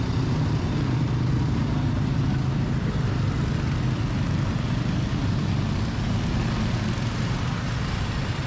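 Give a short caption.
Street traffic: motorcycle and tricycle engines running and passing by over a steady road rumble.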